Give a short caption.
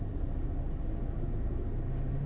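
Bus driving over a rough, unpaved rocky road, heard from inside the cabin: a steady low engine and road rumble.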